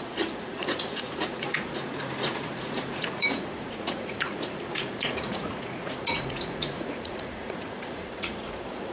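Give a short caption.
Someone eating close to the microphone.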